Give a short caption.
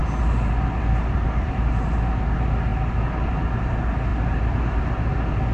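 JR West 221 series electric train running along the track, heard from inside the front car as a steady rumble of wheels and running gear.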